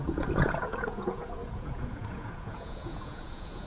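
Scuba diver's exhaled air bubbling out of the regulator for about the first second, crackling over a steady underwater rush heard through an underwater camera housing. A faint high tone joins near the end.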